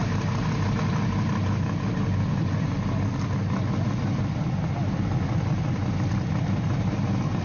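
Street rod's engine idling with a steady low rumble as the car rolls slowly at walking pace. The car is a customised 1930s Chevrolet coupe.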